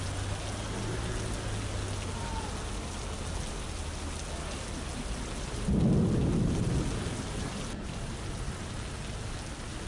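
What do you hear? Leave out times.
Steady rain falling on a wet city street, with a low rumble of passing traffic.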